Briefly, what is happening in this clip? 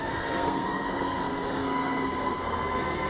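Engine and road noise inside the cab of an emergency vehicle running to a call, with a siren's wail gliding slowly up in pitch.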